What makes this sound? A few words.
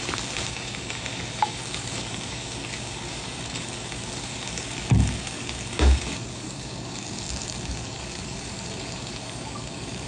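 frying meat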